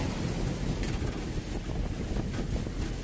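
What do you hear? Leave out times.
Wind buffeting the microphone over the steady engine and road noise of an open vehicle moving along a road.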